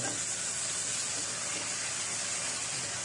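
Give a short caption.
Pork belly and chicken pieces sizzling in hot oil in a pot as they are sautéed with garlic and onion: a steady hiss.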